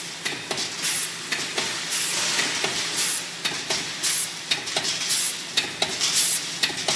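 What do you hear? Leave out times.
Aluminium foil food-container making machine running.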